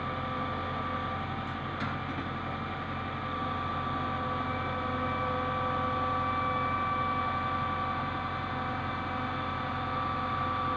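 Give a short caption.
JCB 3DX backhoe loader's diesel engine running steadily with a constant whine over it as the backhoe arm works, swelling slightly a few times.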